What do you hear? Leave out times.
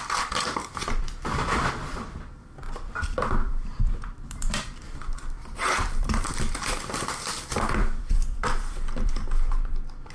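Sealed cardboard hockey card boxes and their packaging being handled.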